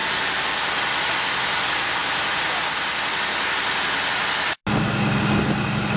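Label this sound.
boat engine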